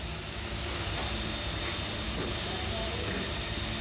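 Steady hissing noise with a faint high whine and a low hum under it, and a single short click just after the start.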